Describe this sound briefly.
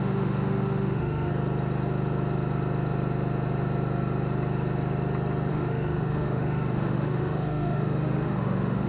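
Engine of a ride-on shed-moving machine running steadily as it drives.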